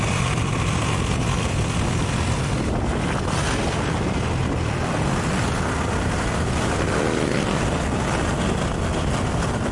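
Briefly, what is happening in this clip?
Motorbike riding at road speed: steady wind rush on the action camera's microphone over the bike's engine and road noise.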